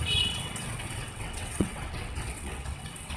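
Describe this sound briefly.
Rain falling and rainwater running over wet ground, a steady hiss.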